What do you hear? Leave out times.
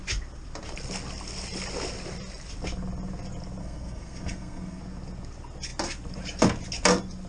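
Sharp knocks and clatter of fishing gear and a landing net against a small boat while a hooked fish is played and netted.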